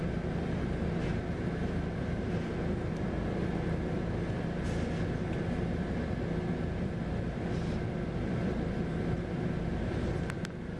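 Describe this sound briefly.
Scania K280UB bus's 9.3-litre five-cylinder diesel running under way, heard from inside the cabin, with light rattles and clicks over a steady engine drone.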